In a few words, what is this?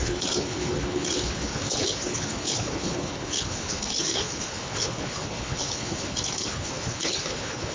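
crochet hook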